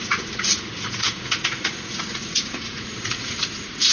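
Light clicks and knocks of plastic being handled as a handheld vacuum and its hose are taken down off a mount, with the vacuum not running. There are about half a dozen sharp ticks, the loudest about a second in.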